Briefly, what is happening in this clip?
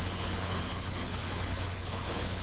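An NJ Transit multilevel commuter train rolling past at close range, with a steady low diesel rumble and wheel-and-rail noise.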